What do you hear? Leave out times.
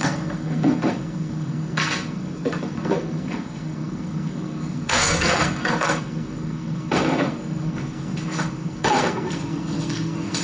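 Kitchen cupboard doors and drawers opening and closing, with sharp knocks and clicks of handling.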